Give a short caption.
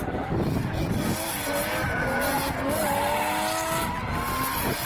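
Drift cars doing burnouts and skids: engines revving up and down at high revs while the rear tyres spin, skid and squeal without a break.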